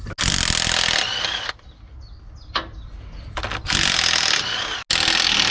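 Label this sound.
impact driver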